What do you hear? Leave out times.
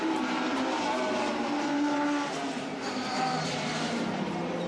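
Autocross race cars at full throttle: loud engines revving up and falling back repeatedly through gear changes, several heard together.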